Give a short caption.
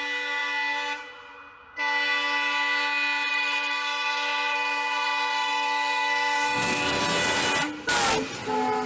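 WDM3A diesel locomotive sounding its air horn in three long blasts as it approaches, each louder than the last.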